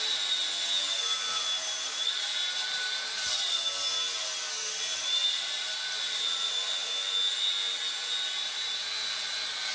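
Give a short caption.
Cordless angle grinder fitted with a chainsaw carving disc, running and cutting grooves into a block of ash wood. Its steady high whine sags in pitch several times as the disc bites into the wood and picks up again.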